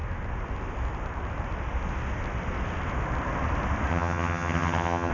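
Outdoor background noise: a steady low rumble under a hiss that grows louder through the second half and peaks near the end.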